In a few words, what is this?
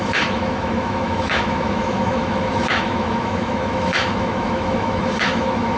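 knife chopping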